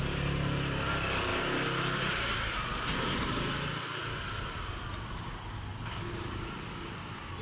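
A motor vehicle driving past close by, its engine hum and tyre noise swelling to a peak about two seconds in and then fading away. A single sharp click sounds about three seconds in.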